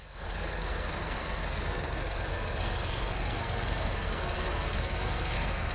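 Low, steady rumble of an approaching CSX freight train's diesel locomotives, with a thin, high-pitched trill held steadily over it.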